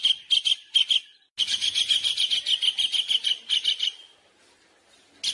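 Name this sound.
songbird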